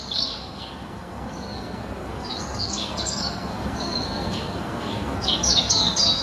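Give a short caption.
Birdsong.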